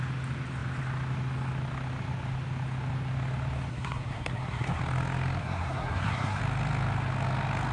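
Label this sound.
tractor engine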